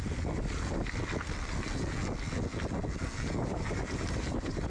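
Mountain bike riding over a dry gravel trail: wind buffets the microphone while the tyres crunch and the bike rattles with many small clicks and knocks.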